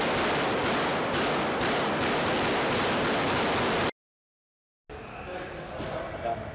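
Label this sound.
gunfire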